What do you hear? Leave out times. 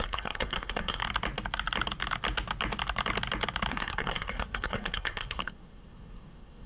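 Keychron K2 v2 mechanical keyboard in stock form (Gateron Brown switches, plate-mounted stabilizers, ABS keycaps, no case foam) being typed on. A few scattered single keystrokes.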